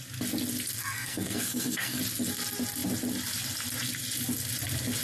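Chopped onion sizzling in hot oil in a non-stick kadai, the hiss starting about half a second in as the onion lands. The silicone spatula makes occasional scraping taps as it stirs.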